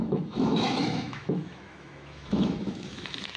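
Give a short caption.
Paint roller worked back and forth through wet wall paint on a plywood panel, in several uneven strokes.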